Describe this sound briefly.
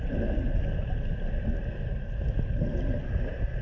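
Underwater sound through a GoPro's waterproof housing: a steady hum over a low rumble.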